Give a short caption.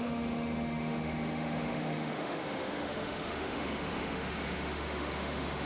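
Deutz-Fahr Agrotron 630 TTV tractor's six-cylinder diesel pulling a two-axle grain trailer.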